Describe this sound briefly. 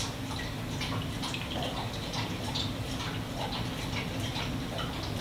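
A German Shepherd slurping water.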